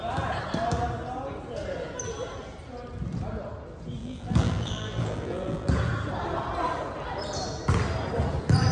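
A volleyball struck by hand several times in a rally, sharp slaps that echo around a gymnasium, with a cluster of hits in the second half. Short high squeaks of sneakers on the hardwood floor come between the hits.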